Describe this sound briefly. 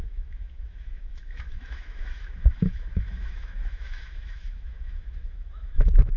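Steady low rumble of wind and handling on an action camera's microphone.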